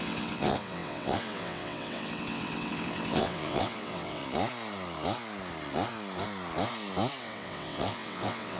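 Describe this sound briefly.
Stihl two-stroke chainsaw idling.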